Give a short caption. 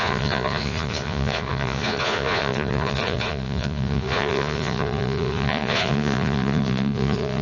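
Hitachi hydraulic excavator's diesel engine running loud and steady as the machine swings its loaded bucket and works the soil pile.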